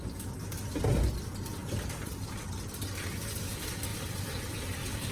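Oil sizzling and crackling in a frying pan on high heat, with a brief clunk about half a second in as the glass lid is set down.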